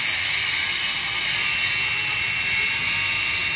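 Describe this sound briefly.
Boda brushless twin-blade wall chaser running under load as it cuts a groove into a brick wall, a steady high-pitched whine with a hiss of grinding.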